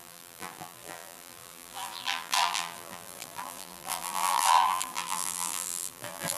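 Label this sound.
dog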